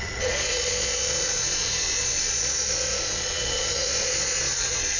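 Bench grinder running with a steady motor hum while the steel foot of a fishing-rod guide is held against its wheel to taper it; a loud, even grinding hiss starts about half a second in and holds steady.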